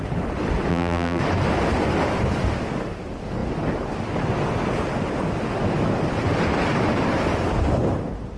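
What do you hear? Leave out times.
Ocean surf.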